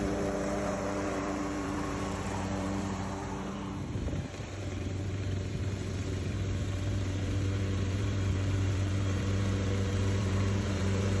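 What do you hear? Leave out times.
Lawn mower engine running steadily.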